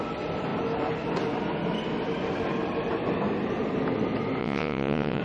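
Subway train running, a steady loud rumble with a held hum that lasts a few seconds.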